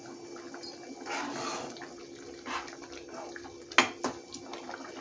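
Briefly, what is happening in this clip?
Tomato-onion gravy for matar paneer simmering in a pan on the stove, with faint bubbling and scattered small pops under a low steady hum.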